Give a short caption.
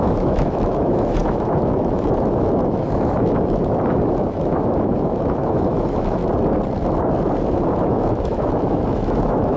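Wind buffeting the microphone of a camera on a bicycle coasting fast downhill: a steady, loud rush of wind with scattered light ticks and knocks.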